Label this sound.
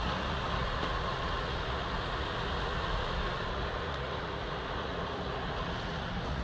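truck engine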